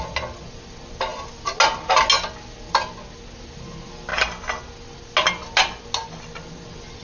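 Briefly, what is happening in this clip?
Metal kitchen tongs clinking and scraping against a homemade tuna-can alcohol stove and a cast-iron griddle as the stove is gripped and lifted. It comes as a series of sharp, irregular clinks.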